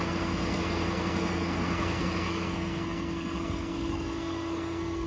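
A Ford 6.7 Power Stroke turbo-diesel V8 idling steadily, with a constant hum.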